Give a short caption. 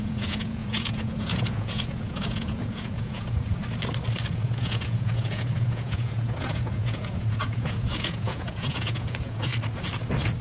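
A large kitchen knife cutting and tapping through watermelon rind against a cutting board: a long run of sharp clicks and knocks over a steady low hum.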